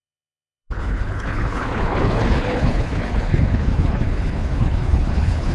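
Silence, then about a second in, street traffic noise starts suddenly and runs on steadily with a heavy low rumble of wind on a camera mounted on a moving bicycle.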